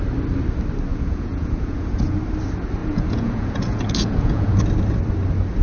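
Steady low background rumble, with a few faint light clicks and ticks as fine wire is pulled and wrapped round a small beaded pendant.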